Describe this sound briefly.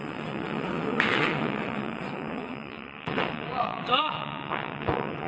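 EGQ-400S roll-forming machine for shiplap metal siding running.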